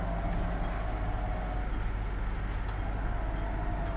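City bus driving along, heard from inside the passenger cabin: a steady low rumble of road and drivetrain noise, with a faint whine that slowly drifts up and down in pitch.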